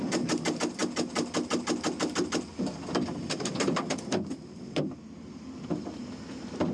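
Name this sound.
paintball gun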